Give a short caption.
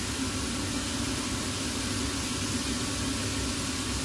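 Cobbler's shoe finishing machine running with a steady hum and hiss, its spinning sanding wheel grinding the edge of a heel's rubber-and-leather top lift.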